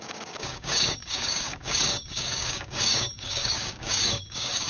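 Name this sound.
crosscut saw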